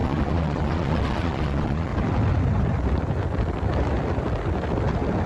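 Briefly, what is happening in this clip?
Steady rush of helicopter rotor and engine noise mixed with wind blasting through the open doorway onto the microphone.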